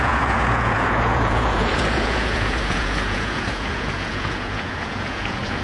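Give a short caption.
Road noise from traffic on a wet street.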